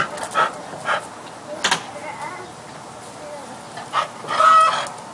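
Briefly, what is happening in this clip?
A dog making short, irregular play noises as it noses and paws at a cat lying on its back.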